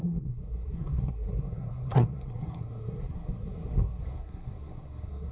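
Electrofishing boat's engine running with a steady low rumble, broken by a sharp knock about one and a half seconds in and a smaller knock about three and a half seconds in.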